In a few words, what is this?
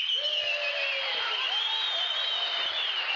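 radio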